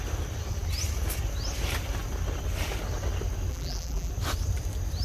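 Outdoor forest ambience: a steady high insect drone with a few short rising chirps and several sharp clicks, over a low rumble.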